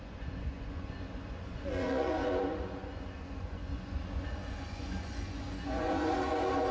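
Train horn sounding a short blast about one and a half seconds in, then a longer blast starting near the end, over a low steady rumble.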